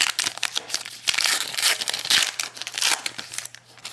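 Plastic foil wrapper of a baseball card pack crinkling loudly in the hands, with many fine crackles, as the cards are slid out of it.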